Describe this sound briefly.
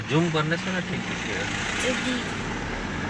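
Car moving slowly, heard from inside the cabin as a steady low running noise.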